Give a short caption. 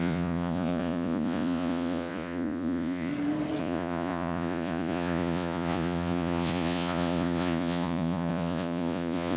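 Super truck race engines running laps on a short oval, more than one truck in turn. The engine note climbs repeatedly as the trucks accelerate and drops as they lift for the turns.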